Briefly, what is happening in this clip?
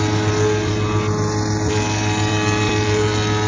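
Spindle moulder with a power feeder running steadily, a board being fed past its cutter: a steady machine hum.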